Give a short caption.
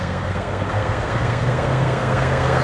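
Wellcraft Excel cabin cruiser motoring slowly through a no-wake channel, its engine a steady low hum that grows louder as the boat approaches, with water churning from its wake.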